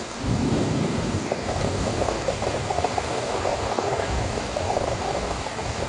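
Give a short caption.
Storm wind gusting and heavy rain falling.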